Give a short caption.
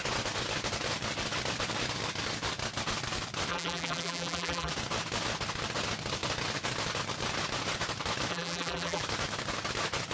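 Supercharged drag-racing engine of the Rat Trap car running at a steady warm-up idle, its open exhaust firing as a rapid, unbroken train of sharp pulses.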